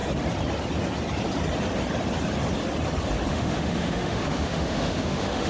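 Fast stream water rushing and churning over rocks through a gap in the river ice, a steady, even rushing noise.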